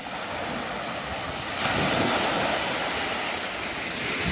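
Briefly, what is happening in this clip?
Small waves washing up on a dark sand beach and drawing back.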